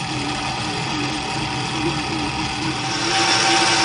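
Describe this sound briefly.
Electric stand mixer running.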